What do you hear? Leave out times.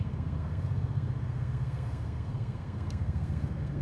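Steady low background rumble.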